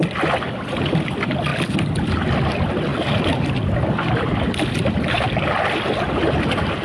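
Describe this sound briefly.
Wind buffeting the microphone over open sea.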